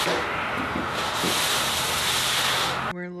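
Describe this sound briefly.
Cloth rag rubbing across a tung-oiled concrete countertop, wiping off the excess oil in long strokes, with short breaks between strokes.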